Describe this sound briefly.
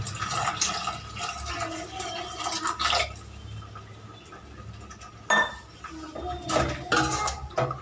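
Steel spatula scraping and clinking against a stainless steel kadai as it stirs a thick masala gravy with water just added.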